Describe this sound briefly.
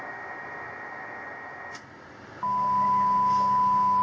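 HF amateur radio transceiver receiving: steady band hiss with a faint steady whistle.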